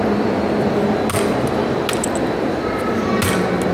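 Hammer tapping a steel hole punch through a stencil into birch bark on a wooden block: four sharp taps, irregularly spaced about a second apart.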